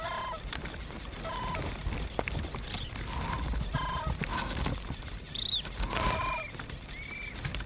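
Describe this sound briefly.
Goose and crane calling.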